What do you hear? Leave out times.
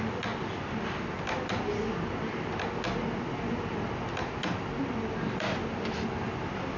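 Switches on a hand-held RC transmitter clicking as the model truck's lights are switched on and off.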